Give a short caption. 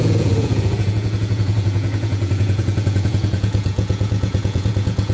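Yamaha Krypton two-stroke underbone motorcycle engine idling just after starting, with a fast even beat.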